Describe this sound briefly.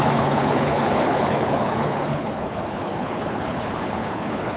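Steady roar of passing road traffic, swelling and fading as vehicles go by.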